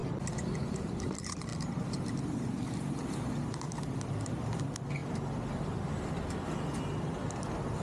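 Steady low hum of street traffic and engines, with scattered light clicks and taps over it.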